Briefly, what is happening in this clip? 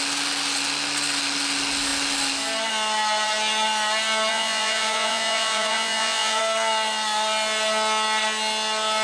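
Cordless 18V angle grinder with a sanding disc running against the wooden rim of an old wagon wheel, a steady motor whine with a grinding rasp.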